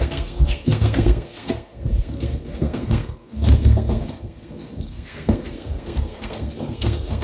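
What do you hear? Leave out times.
A hand rubbing lemon juice over a wet stainless-steel sink drainboard.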